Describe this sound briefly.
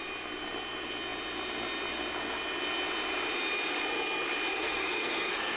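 Electric RC scale model of an Aérospatiale SA-315B Lama helicopter in flight: rotor noise mixed with the whining imitation-turbine sound of its Benedini sound module.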